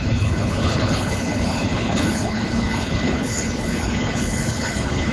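Union Pacific intermodal freight train of container stack cars rolling past: a steady, loud rumble of steel wheels on the rails.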